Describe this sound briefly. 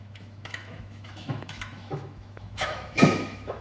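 Cutlery clinking against stainless steel divided food trays: a string of separate clinks and scrapes.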